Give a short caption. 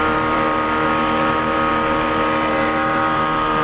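Yamaha 8 hp outboard motor pushing an 8-metre boat along, running steadily.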